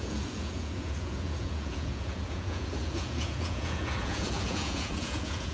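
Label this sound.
freight train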